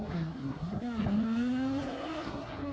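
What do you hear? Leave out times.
A car drifting: its engine revs rise and fall over and over as the throttle is worked.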